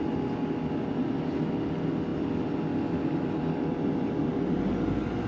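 Vitamix E310 blender motor running steadily, spinning water and dish soap in its container on a cleaning run. A sharp click comes at the very end.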